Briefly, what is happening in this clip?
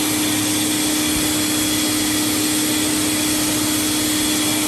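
Pressure washer running steadily with a constant hum while its jet sprays water onto a car's body.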